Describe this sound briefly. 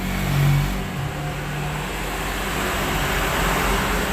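A motor vehicle passing by.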